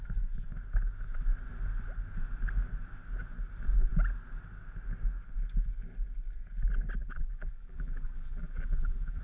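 Wind buffeting the microphone of a helmet-mounted camera on a downhill mountain bike moving fast, with the bike rattling over a dirt and rock trail and many short sharp knocks from bumps.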